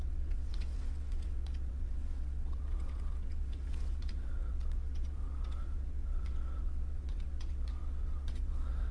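Keys tapped on a computer keyboard as a password is typed: faint, irregular clicks over a steady low hum.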